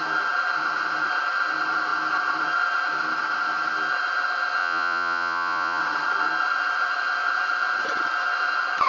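Milling machine spindle running with a steady high whine while an end mill cuts the end of a mild steel block, with an uneven lower cutting noise coming and going. Near the end the motor is switched off and the whine falls away quickly in pitch as the spindle winds down.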